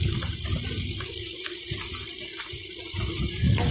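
BMX bike ridden along a dirt track: tyres rolling on the dirt with the chain and frame rattling and clicking. It gets louder about three seconds in, with a cluster of sharp clicks near the end.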